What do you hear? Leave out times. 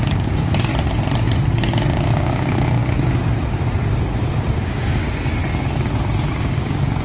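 Road traffic crossing a railway level crossing: motorcycle and car engines passing continuously.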